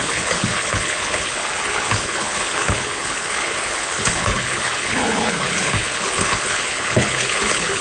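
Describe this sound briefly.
Chicken curry sizzling in a pan while it is stirred, a spatula clicking and scraping against the pan.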